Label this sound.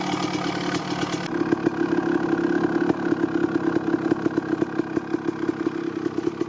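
dirt bike engine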